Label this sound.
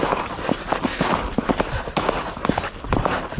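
horse hooves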